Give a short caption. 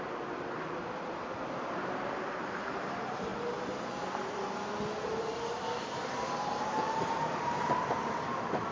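Low-floor electric streetcar of the Hiroshima Electric Railway picking up speed past the listener, its traction motors giving a whine that rises slowly in pitch. A few clicks of the wheels on the track come as it passes closest, over steady road traffic.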